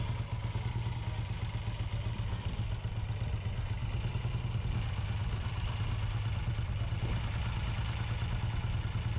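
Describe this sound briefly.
Vincent Black Shadow's 998 cc V-twin idling steadily.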